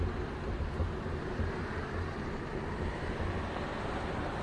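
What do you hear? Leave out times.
Outdoor road-traffic rumble: a steady low drone of vehicles.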